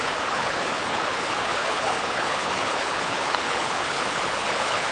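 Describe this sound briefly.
Waterfall pouring over rock ledges into a pool.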